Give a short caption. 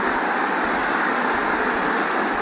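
Large congregation praying aloud all at once: many voices blend into a steady, even wash of sound in which no single voice stands out.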